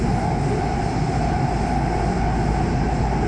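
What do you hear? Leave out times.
Underground metro train running through a tunnel, heard from inside the car: a steady rumble of wheels on rails.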